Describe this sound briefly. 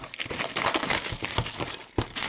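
A sealed box of Topps Champions League Showcase trading cards being opened by hand: wrapping and cardboard rustling and crackling with many knocks as the packs are taken out and laid on the table.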